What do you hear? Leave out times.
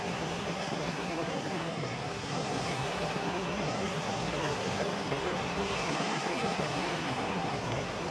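Boeing 737-700's CFM56-7B jet engines running at low taxi power as the airliner taxis: a steady rush of engine noise with a faint high whine.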